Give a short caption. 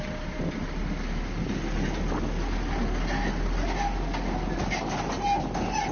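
A vehicle engine running with a steady low rumble, with scattered clicks and faint voices over it.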